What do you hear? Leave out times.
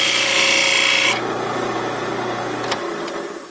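Turning tool cutting the spinning wood of a pepper mill head on a lathe, over the lathe motor's steady hum.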